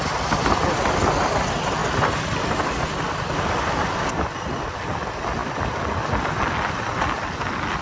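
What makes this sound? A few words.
backhoe loader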